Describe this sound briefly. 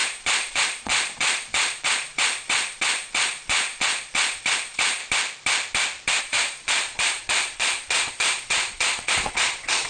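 High-voltage capacitor-discharge sparks snapping across a modified spark plug and its trigger spark gap, fired by a reed-switch and TIP42 coil circuit, with the plug wet from sprayed water.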